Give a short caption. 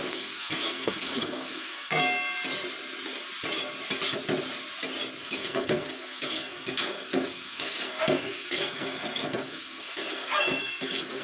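Boiled chickpeas and potato sizzling in hot oil in a steel kadai. A metal spatula stirs and scrapes them, clicking often against the pan.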